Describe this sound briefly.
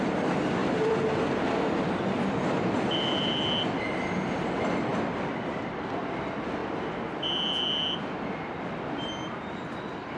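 NYC Subway 1 train running on the rails, its rumble fading steadily as it moves away.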